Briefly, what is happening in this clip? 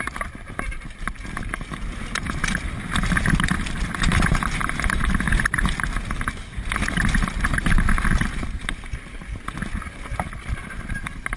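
Downhill mountain bike running fast over a rocky gravel trail, heard through an action camera: tyres crunching over stones and the bike rattling and clattering in uneven surges, with wind buffeting the microphone.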